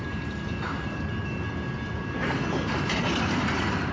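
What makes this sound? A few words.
freight train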